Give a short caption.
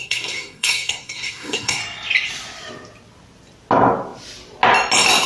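Metal spoon scraping and clinking inside a ceramic mug as the last of the ice cream is scooped out, with scattered clicks.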